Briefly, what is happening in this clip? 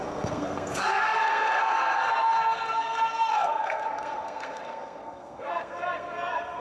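Futsal ball being kicked and bouncing on an indoor hall floor amid players' and spectators' shouts.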